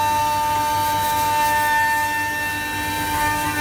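Spindle of a Holztek D2400CNC door lock and hinge boring machine running with a steady high whine over a rush of noise.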